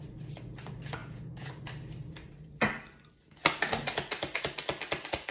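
Tarot cards being shuffled by hand: a single card snap, then a quick, dense run of card flicks through the second half.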